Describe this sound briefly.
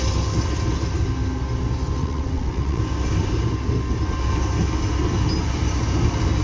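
Gas burners, the furnace and the torch heating the casting die, running with a steady low rushing noise.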